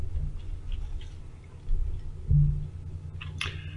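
Handling noises as a ceramic coffee mug is picked up from a desk: faint scattered clicks and rustles, a soft knock about two and a half seconds in, and a brief noisier sound near the end, over a steady low hum.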